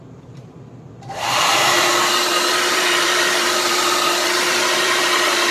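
Handheld hair dryer switched on about a second in, then blowing steadily on its high-speed setting: a loud, even rush of air with a steady low hum underneath.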